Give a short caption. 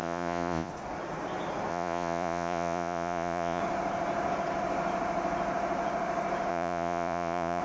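Inside the cab of a 213 series electric train standing at a station, a steady hum from its running equipment.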